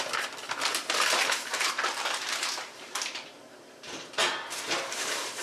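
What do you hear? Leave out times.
Plastic pasta bag crinkling and rustling in irregular bursts as fresh fettuccine is shaken out onto a plastic cutting board.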